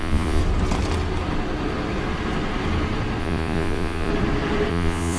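Steady engine and road rumble inside the cabin of a car driving along a paved road.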